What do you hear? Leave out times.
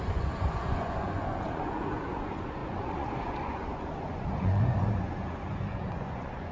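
2018 Ram 1500's Hemi V8 exhaust through a Mufflex 24 muffler kit.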